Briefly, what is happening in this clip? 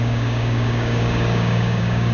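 Cabin drone of a Cessna 310's twin piston engines and propellers in steady cruise, heard from inside the cockpit. A strong steady low hum.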